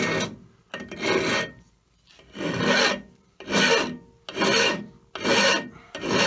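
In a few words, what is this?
hand file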